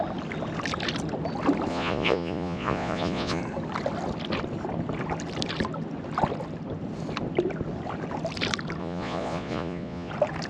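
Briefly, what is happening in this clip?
Kayak paddle strokes.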